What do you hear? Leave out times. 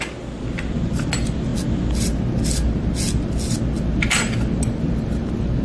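Metal clicks from a stainless steel IMCO wick lighter being handled.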